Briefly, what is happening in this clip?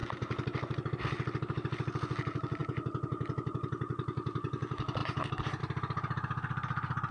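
Engine of a motorised outrigger boat (bangka) running under way.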